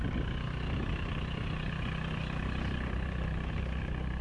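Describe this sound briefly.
Motorcycle engine running steadily at an even pitch while being ridden, with a constant rushing noise over it.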